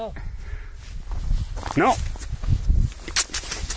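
Footsteps and rustling in dry grass and stony ground, with a low rumble from handling and a few sharp crunches about three and a half seconds in. A man's voice says "No" once, about halfway through.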